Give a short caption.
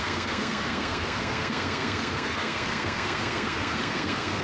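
Small stream flowing steadily, an even rush of water.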